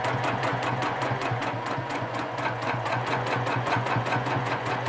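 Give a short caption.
Sewing machine running steadily for free-motion quilting, stitching straight lines with the feed dogs dropped: a motor hum under a rapid, even ticking of the needle strokes.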